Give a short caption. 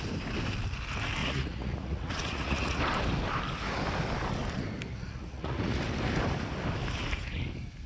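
Wind rushing over a GoPro Hero 7's microphone on a mountain bike riding fast down a loose gravel trail, with the tyres rolling over the stones. The rushing eases briefly a couple of times.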